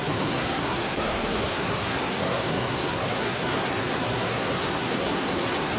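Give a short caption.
Rushing river cascading over rocks, a steady, even rush of white water.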